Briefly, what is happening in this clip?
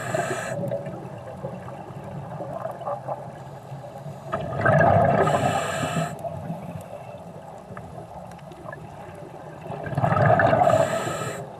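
Scuba diver breathing through a regulator, heard underwater.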